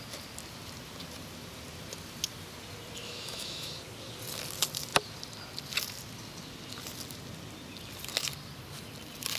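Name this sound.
tortoise eating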